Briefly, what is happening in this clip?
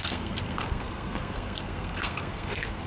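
Close mouth sounds of a person chewing raw sliced beef with fresh vegetables.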